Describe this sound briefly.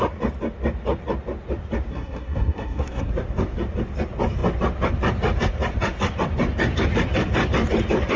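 Steam train working across a viaduct, a fast, even run of beats from the locomotive and its wheels, growing steadily louder as it comes closer.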